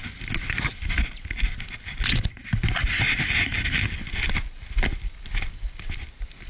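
Footsteps on a concrete walkway with irregular knocks and rustles of the action camera being carried, one sharper knock about two seconds in.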